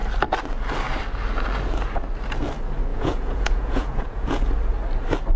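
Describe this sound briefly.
Close-miked crunching and cracking of ice being chewed, a quick series of sharp cracks with gritty grinding between them. A metal spoon scrapes and scoops through the matcha-dusted ice in the bowl.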